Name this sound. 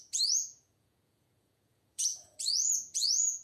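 sunbird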